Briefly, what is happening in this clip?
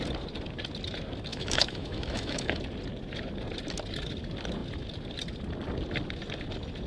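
Mountain bike descending a rough dirt trail at speed: wind buffeting the microphone over the rumble of tyres on dirt and stones.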